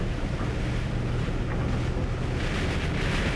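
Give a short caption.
MAN truck's diesel engine running steadily, under a heavy hiss of wind and rain on the microphone.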